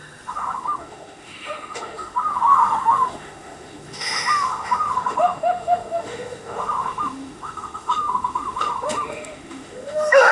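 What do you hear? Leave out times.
Caged zebra doves (perkutut) cooing over and over in short staccato phrases, the vigorous singing used to lure wild doves.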